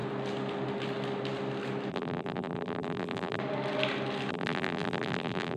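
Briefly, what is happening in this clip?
A steady electrical appliance hum, several low tones held level. A few faint sharp clicks of a knife cutting green chili over a bowl come through it.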